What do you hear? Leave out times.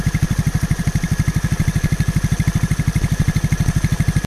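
Kawasaki Teryx KRX side-by-side's parallel-twin engine running at low speed with an even, fast pulsing beat.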